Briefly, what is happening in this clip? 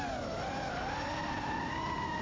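FPV quadcopter motors and propellers whining, their pitch following the throttle.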